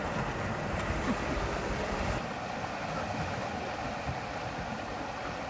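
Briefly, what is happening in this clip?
Steady rush of wind and water under way on a sailboat.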